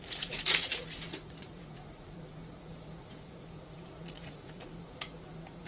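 Gloved hands handling a foil trading-card pack and its cards: a sharp snap at the start and crinkly rustling for about two seconds. After that it goes quiet, with a faint steady low hum and one small click.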